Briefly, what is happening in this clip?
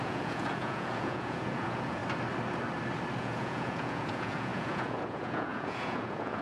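Liebherr R974B HD-EW high-reach demolition excavator at work: its diesel engine and hydraulics running steadily, with a dense irregular crackle of concrete being broken up and debris falling.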